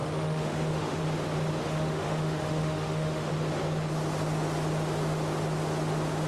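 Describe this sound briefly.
Coffee dry-mill processing machinery running: a steady mechanical din with a pulsing low hum.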